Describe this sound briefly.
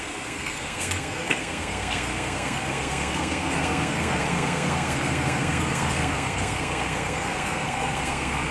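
Inside the cabin of a Mercedes-Benz O405G articulated bus.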